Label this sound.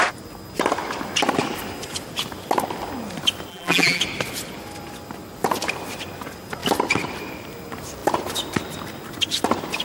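tennis rally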